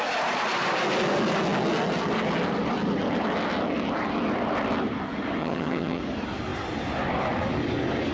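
Saab JAS 39 Gripen fighter's single Volvo RM12 turbofan: loud, continuous rushing jet noise during a display flypast and pull-up. It eases slightly about five seconds in.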